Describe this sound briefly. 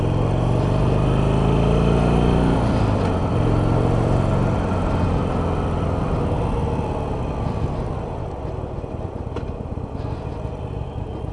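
Harley-Davidson Sportster 883 Iron's air-cooled V-twin engine pulling away and accelerating, its pitch climbing, dropping back as the rider eases off.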